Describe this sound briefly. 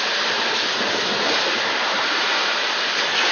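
Ultra-high-pressure water jetting at 1200 bar from an automatic pipe-cleaning head: a loud, steady hiss of spraying water that holds level throughout.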